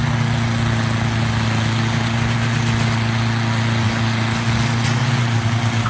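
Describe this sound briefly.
Isuzu cab-over wrecker's engine running hard under load as its wheels spin and dig into deep sand.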